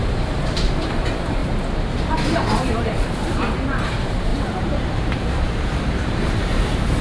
Traffic Sound, A variety of small restaurants, Walking along beside the Traditional Market
Taipei City, Taiwan